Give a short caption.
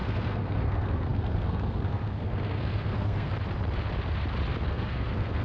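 Harley-Davidson Road King's V-twin engine running steadily at road speed, under heavy wind rush on the microphone.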